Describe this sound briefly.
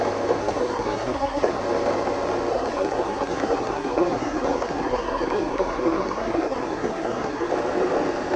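Prestige PIC 3.1 V3 induction cooktop running at 2000 W, its cooling fan whirring with a steady hum, while water in a steel pot heats toward the boil and small bubbles form. The sound grows slightly louder over the stretch.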